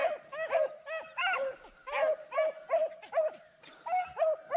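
Hunting hounds baying on a rabbit's track, a quick, unbroken string of short yelping bays, about three or four a second, from more than one dog.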